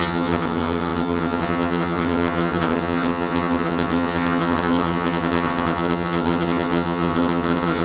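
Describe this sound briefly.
Drift trike's wheels rolling on asphalt at speed, a loud steady rumble, with a few light clicks scattered through it.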